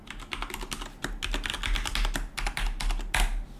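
Computer keyboard being typed on: a quick run of keystrokes entering a password, ending with one harder keystroke near the end.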